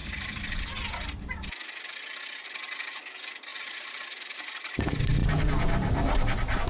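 Sandpaper rubbed by hand over the plastic of a water drum around a hole, a steady scratchy scraping that gets louder in the last couple of seconds; the plastic is being roughened so the glue will bond better.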